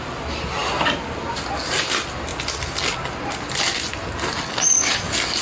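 Brown paper bag rustling and crinkling in irregular bursts as a corn dog on a wooden stick is pulled out of it, with a brief high squeak near the end.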